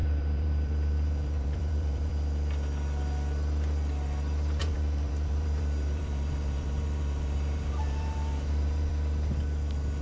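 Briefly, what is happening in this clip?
Kubota BX25's three-cylinder diesel engine running steadily under load while the backhoe digs, with a few sharp clicks and several short high squeaks.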